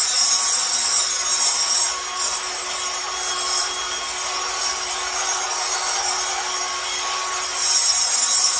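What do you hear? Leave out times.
Electric angle grinder running continuously against a concrete floor, grinding old carpet-glue residue off the slab, with small dips in level as it is moved over the surface.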